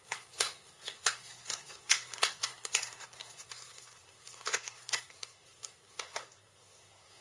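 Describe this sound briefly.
Plastic packaging crinkling and rustling as it is handled, with irregular quick clicks and a few sharper taps of small parts and cardboard.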